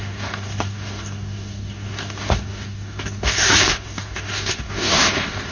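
Fabric of a Primos Double Bull pop-up ground blind rustling as a window panel and its mesh are handled, in two short swishes in the second half, after a couple of sharp clicks earlier, over a faint steady hum.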